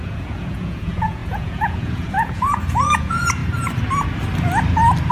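Very young husky-mix puppies squeaking and whimpering: short, high, arching squeaks, a few a second, coming thicker from about halfway in.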